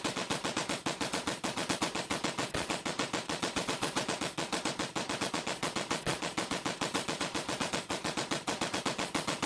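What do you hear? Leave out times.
Sustained automatic machine-gun fire: a rapid, even stream of shots that starts suddenly and keeps going without a break.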